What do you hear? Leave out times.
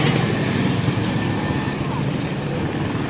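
Street traffic with small motorcycle engines passing.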